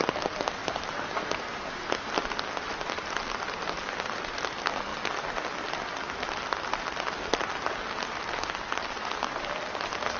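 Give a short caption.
Steady rain falling, a dense even crackle of countless small drop hits.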